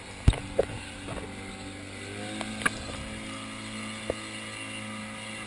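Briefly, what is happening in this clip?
Motorboat engine running steadily at speed.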